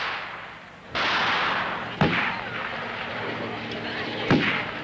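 Street-riot blasts: a loud burst of rushing noise about a second in that carries on, then sharp bangs with a ringing tail at about two and four and a half seconds.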